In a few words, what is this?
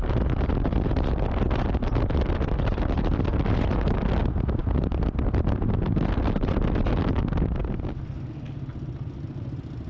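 engine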